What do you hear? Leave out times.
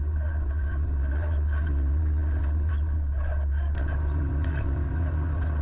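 Side-by-side UTV engine running loud and close, heard from on board while driving a trail, its note rising and falling with the throttle.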